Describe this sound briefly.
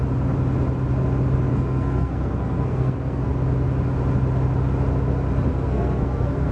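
Houseboat's engine running steadily under way, a low, even drone.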